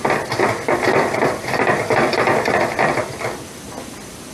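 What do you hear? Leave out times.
Handling noise of a one-pound propane cylinder being fitted into a portable propane heater's cylinder compartment.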